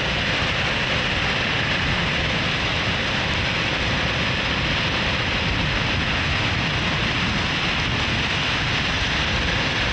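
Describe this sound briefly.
Sea surf breaking and washing on a rocky, sandy shore: a steady rush with a low rumble of wind on the microphone.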